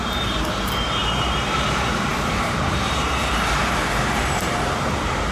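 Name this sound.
background rumble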